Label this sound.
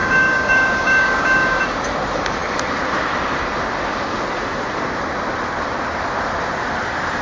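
crossing bell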